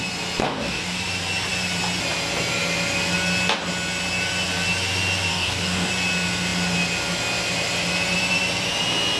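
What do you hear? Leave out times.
A steady machine drone with a faintly wavering whine, like a shop vacuum or dust extractor running, under scattered sharp knocks and clatter as metal bar clamps are taken off a glued-up walnut panel and the panel is handled on the bench.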